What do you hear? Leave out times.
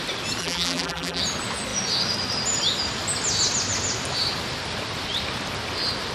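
Small forest stream running over rocks, a steady rush of water, with birds calling over it.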